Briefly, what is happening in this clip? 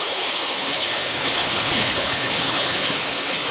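Dyson hair dryer blowing steadily, a rush of air with a thin high whine on top.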